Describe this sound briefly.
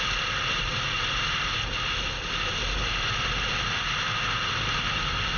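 Suzuki SV650's V-twin engine running as the motorcycle is ridden at speed through bends, mixed with wind rushing past a helmet-mounted microphone.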